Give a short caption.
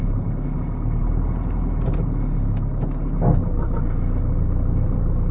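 1987 Dodge Raider's engine running steadily, heard from inside the cab.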